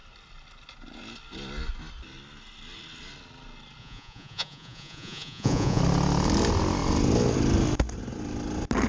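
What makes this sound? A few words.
motorcycle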